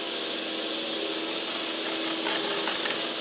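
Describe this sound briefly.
T-bar ski lift running empty: a steady mechanical hum from the haul cable moving over the sheave wheels.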